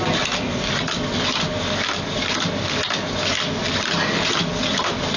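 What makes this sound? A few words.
playing cards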